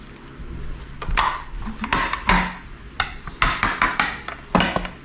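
Plates, a glass dish and an aluminium flan tin clacking and clinking against each other and the tabletop. The leche flan is being turned out of its mould onto a plate. The knocks are sharp and scattered, with a quick run of them a little past the middle.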